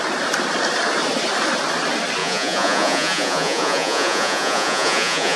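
Steady rush of waves and choppy water with wind on the microphone.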